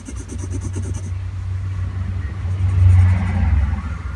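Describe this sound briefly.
Graphite pencil scratching on drawing paper in rapid back-and-forth hatching strokes, shading in a dark area. The strokes run in two bursts.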